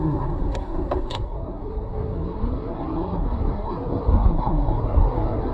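Rad Rover e-bike's 750-watt, 48-volt rear hub motor whining under a rumble of fat tyres on pavement and wind on the microphone. The whine drops in pitch as the bike slows for a corner, then climbs again as it picks up speed. A few short clicks come about half a second in.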